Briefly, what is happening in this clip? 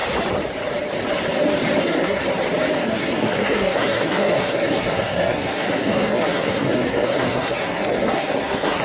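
SuperVia Série 500 electric multiple unit running at speed, heard from a window of the car: wheels rolling on the rails with scattered clicks over rail joints and a steady mid-pitched hum beneath.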